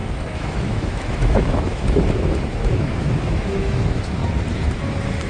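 Steady heavy rain falling, with a few sharper drop impacts about one and a half seconds in.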